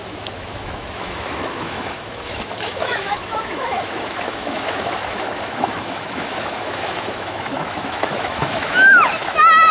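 Water splashing as children wade through shallow lake water, with faint voices in the background. Near the end come two loud, high-pitched shrieks.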